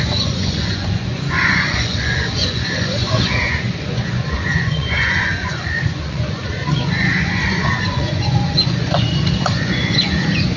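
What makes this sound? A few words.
animal calls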